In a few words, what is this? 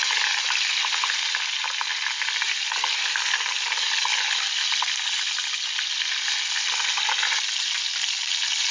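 frying food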